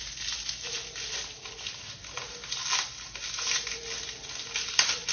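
Packaging crinkling and crackling in irregular handfuls as small packets are handled and opened by hand, with sharper crackles about five seconds in.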